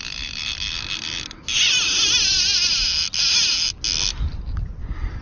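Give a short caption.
Fly reel's ratchet drag rattling in long runs, broken by short pauses, as a big rainbow trout pulls line off the reel.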